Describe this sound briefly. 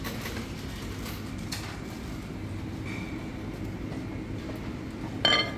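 Steady low hum of a buffet dining room, with scattered clinks of crockery and utensils.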